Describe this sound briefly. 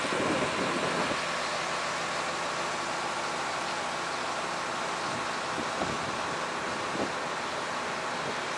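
Large diesel engine of a mobile crane running steadily at idle, with a few low wind rumbles on the microphone.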